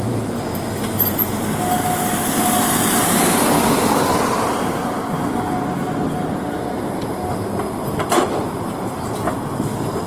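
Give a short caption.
Škoda 26T low-floor tram running on curved track and passing close by, its rolling and traction noise growing louder as it approaches.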